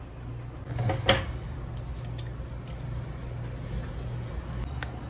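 Metal spoon scraping and knocking against a plastic tub of melted chocolate, with one sharp knock about half a second in and a few light clicks after, over a low steady hum.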